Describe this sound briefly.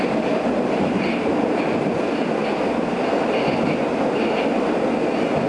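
Inside an 81-760/761 Oka metro car while the train is moving: the steady running noise of wheels on rail, with short faint high squeaks or clicks now and then.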